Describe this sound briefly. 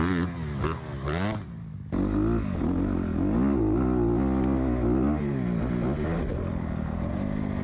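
Dirt bike engine being ridden, its pitch rising and falling again and again as the throttle is opened and shut.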